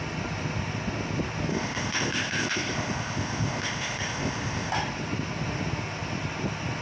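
Gold panning of paydirt: stones and gravel clinking against the pan in a quick run of about four sharp clicks a little over one and a half seconds in, then a few lighter clicks and a short ring. A steady low rumble runs underneath.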